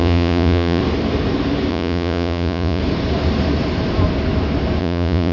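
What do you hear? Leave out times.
Seibu 6000 series electric train, with Hitachi GTO-thyristor VVVF inverter drives, running along the line.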